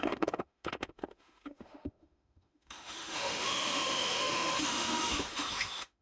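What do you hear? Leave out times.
A few clicks and knocks from handling clamps on the wooden box.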